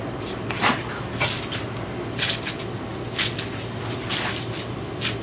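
Wet curly hair coated with curling custard being scrunched in the hands: a series of short, irregular squelches, roughly two a second. The squelch is the sign the hair is wet enough for the product to work in.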